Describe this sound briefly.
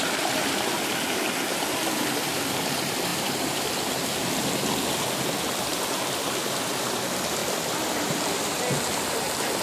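Creek water tumbling over boulders into a pool: a steady rushing splash.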